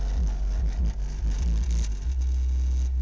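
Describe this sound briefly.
Very deep, sustained bass notes from twin Kicker CVR 12-inch subwoofers on a Kicker ZX750.1 amplifier, playing hard enough to distort the recording and shake the car.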